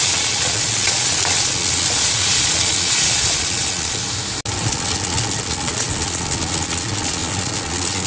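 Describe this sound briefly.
Pork, celery and tofu strips sizzling in a hot wok as a wooden spatula stirs and scrapes them: a dense steady hiss with small clicks.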